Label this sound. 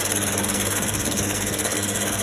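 sewing machine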